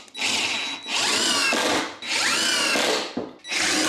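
Cordless impact driver driving 3-inch decking screws through a 2x4 into a 4x4 in several runs of about a second each. The motor's pitch climbs at the start of each run.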